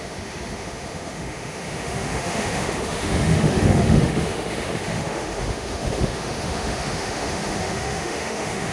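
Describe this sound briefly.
Heavy rain pouring down in a gusting wind: a steady, even hiss.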